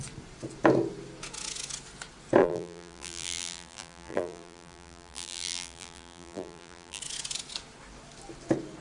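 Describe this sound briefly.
A knife cutting through a crisp green apple into wedges.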